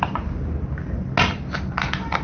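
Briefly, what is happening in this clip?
A screw-top jar of herbal powder being opened by hand: a series of short sharp clicks and crinkles from the lid and seal.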